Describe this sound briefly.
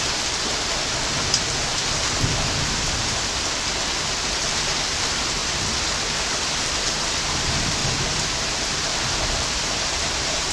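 Steady heavy rain falling, an even hiss that does not let up.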